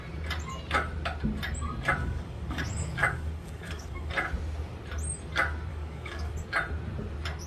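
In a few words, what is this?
chain hoist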